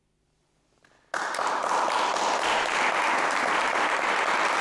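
About a second of near silence, then a small audience suddenly breaks into applause, many individual claps, and keeps clapping steadily.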